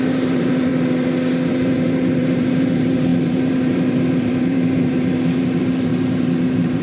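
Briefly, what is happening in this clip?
John Deere combine harvester running steadily while cutting wheat: a continuous engine drone mixed with the rush of the threshing machinery.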